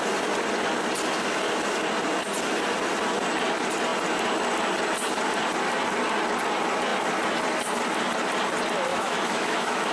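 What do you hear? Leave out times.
A CDH-210F-2 handkerchief tissue paper machine line running: a loud, steady, dense mechanical clatter from its rollers and folding and cutting gear, with occasional sharp clicks.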